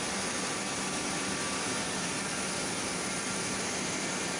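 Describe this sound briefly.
Powered roller conveyor line running with steady machine noise: an even mechanical hum and hiss with faint steady whining tones and a couple of faint knocks.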